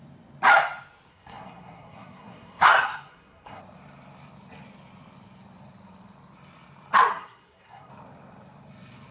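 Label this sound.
dog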